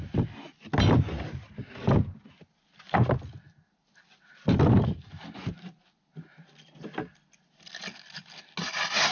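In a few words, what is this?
woodworking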